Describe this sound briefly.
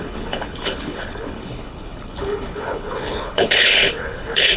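Metal fork clinking and scraping against a steel bowl of steamed egg, in scattered small clicks.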